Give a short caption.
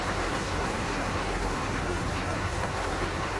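Farm tractor's diesel engine running steadily under load as it tows a loaded multi-axle boat trailer.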